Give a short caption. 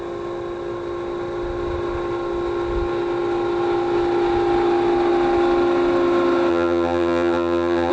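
Electric Align T-Rex 500E RC helicopter with an MD500 scale body flying: a steady humming whine from its motor and rotors.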